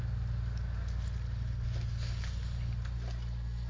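Steady low hum of a running engine or motor, one of its low tones shifting slightly about three seconds in.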